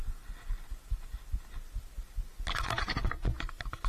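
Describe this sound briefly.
Handling and rubbing noise on a body-worn camera: dull uneven low thumps throughout.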